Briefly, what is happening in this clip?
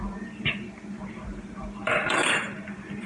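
A clatter of kitchenware.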